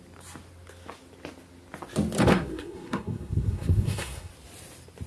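A car's rear door being swung open and handled: a few light knocks, then two short clusters of knocks and rustling.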